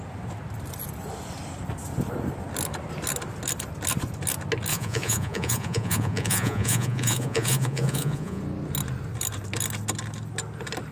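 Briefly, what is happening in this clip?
Socket ratchet wrench clicking in quick runs as a bolt is turned in the engine bay, over a low background hum.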